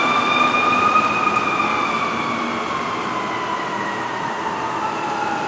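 Fire engine siren wailing, slowly rising and then falling in pitch and fading as the truck drives away, over steady street noise.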